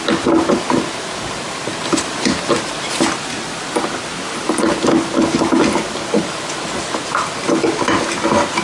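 Light metal clicks and rattles in irregular clusters as the vacuum advance unit is worked loose from a Porsche 911 SC ignition distributor body.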